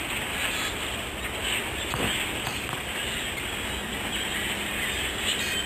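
A large flock of grackles makes a steady, dense din in the treetops, with two sharp clicks standing out about one and a half and two and a half seconds in.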